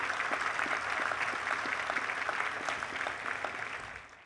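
Large crowd applauding, a dense steady patter of clapping that fades and then cuts off abruptly near the end.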